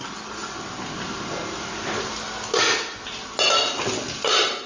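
Stainless steel saucepan and its lid clanking together: three sharp metal knocks, each with a short ring, about a second apart in the second half.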